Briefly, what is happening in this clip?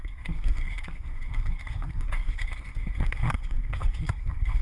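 Bicycle ridden over stairs, rattling and clattering: an irregular run of sharp knocks as the wheels hit the steps, over a steady low rumble.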